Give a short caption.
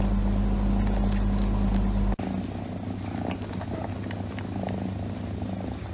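Domestic cat purring steadily on a lap.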